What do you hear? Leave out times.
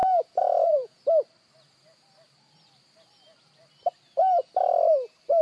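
Spotted dove cooing.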